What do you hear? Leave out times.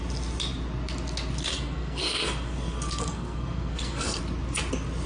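Leas hal clams being eaten by hand: scattered small clicks and taps of the shells being pried open and set down.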